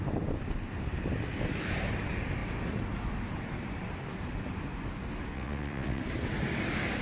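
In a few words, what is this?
road traffic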